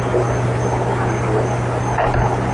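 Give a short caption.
A man drawing on a tobacco pipe: faint puffs and mouth noises.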